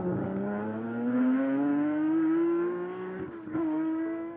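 BMW M3 (E46) hillclimb race car accelerating hard out of a hairpin, its engine note rising steadily in pitch for about three seconds. A quick gear change follows, and the engine pulls on and fades as the car climbs away up the road.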